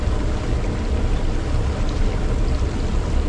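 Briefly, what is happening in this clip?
Creek water rushing steadily over rocks in a shallow riffle, a constant rushing noise with a low rumble underneath.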